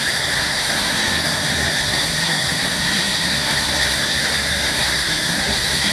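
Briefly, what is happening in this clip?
Electric motors and propellers of a small remote-controlled drone whining steadily as it flies, heard from its on-board camera.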